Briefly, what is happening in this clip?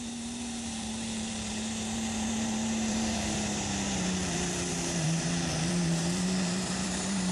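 Two runs of diesel pulling tractors at full throttle dragging a weight-transfer sled. The first engine note holds steady.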